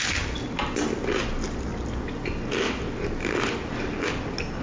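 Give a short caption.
Hard-shell corn tacos being bitten and chewed: a string of crisp shell crunches amid steady chewing.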